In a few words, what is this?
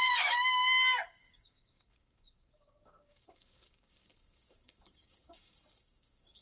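chickens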